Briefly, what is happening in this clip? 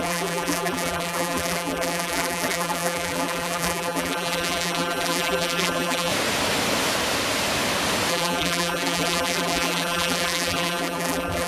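Flash-flood water rushing and churning over sandstone ledges and pouroffs, a steady, continuous rush whose hiss grows and fades a few times.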